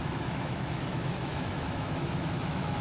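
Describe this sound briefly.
Diesel freight locomotive engine running with a steady low rumble.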